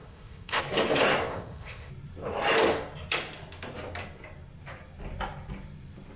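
A 3D-printed plastic NAS case panel being handled and set in place: a few short scraping and knocking sounds, the loudest about two and a half seconds in.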